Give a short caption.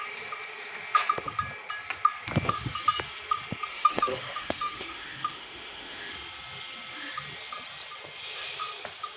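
A small metal bell on livestock jingling in quick, irregular clinks as the animals move about, with a few scattered knocks among them.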